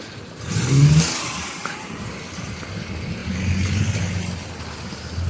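A car driving past. Its noise swells about half a second in and fades, and a low engine hum comes up again around three and a half seconds in.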